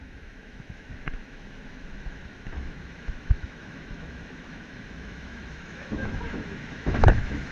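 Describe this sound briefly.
Log flume boat riding the water channel: a steady rush of water, with a few knocks and thumps.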